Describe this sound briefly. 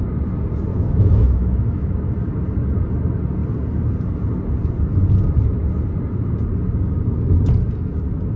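Low, steady rumble of a car driving on city roads, heard from inside the cabin: engine and tyre noise.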